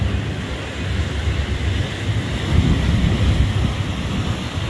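Rough sea waves surging and breaking over the rocks at the foot of a sea wall, a steady wash of surf with a louder surge about three seconds in.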